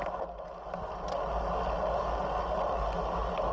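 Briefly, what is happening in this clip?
Wind rushing over the microphone of a bicycle-mounted action camera at riding speed, with a steady low buffeting rumble and tyre noise on asphalt.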